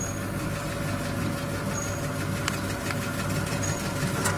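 Electric motor of a vegetable slicing and chopping machine running with a steady hum, with a few light clicks in the middle.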